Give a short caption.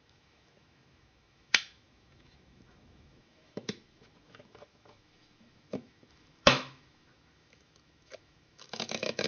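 Hand-handling sounds of a touch curtain switch being fitted into its wall box: scattered single sharp plastic clicks and knocks.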